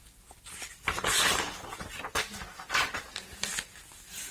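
Paper pages of a hardcover book being turned and smoothed flat by hand: a few short rustling swishes, with a sharp flick of paper about three seconds in.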